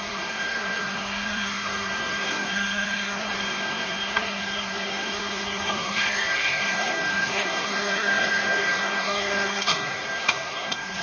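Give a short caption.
Holz-Her edge bander running.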